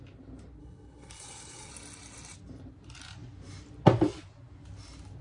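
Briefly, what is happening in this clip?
Small repair tools and phone parts being handled.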